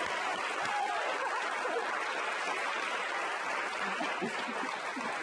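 Studio audience applauding steadily throughout.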